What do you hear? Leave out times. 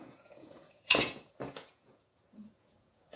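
Metal kitchen tongs clinking against a bowl and pan while braised pork is served out: a few sharp clinks.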